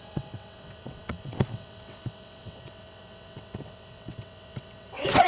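Steady electrical hum made of several fixed tones, with a few faint scattered clicks and knocks; about five seconds in, a loud burst of rustling, knocking noise cuts in.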